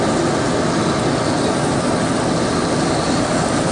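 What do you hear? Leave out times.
Aerosol can of foaming coil cleaner spraying in a steady, continuous hiss onto a refrigeration condenser coil's fins.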